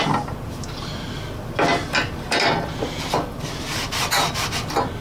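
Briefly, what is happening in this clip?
A cloth rag rubbing paste wax onto a steel pruning-saw blade in quick scratchy strokes.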